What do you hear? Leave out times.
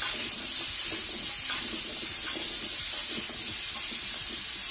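Pumpkin cubes sizzling as they are sautéed in hot oil in a metal karahi.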